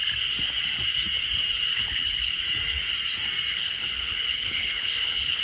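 Insects chirring: a steady, unbroken high-pitched drone.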